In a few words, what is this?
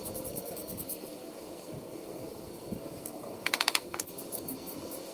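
ratchet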